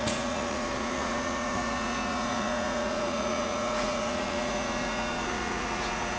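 Steady electrical hum made of several even tones, with a few faint clicks.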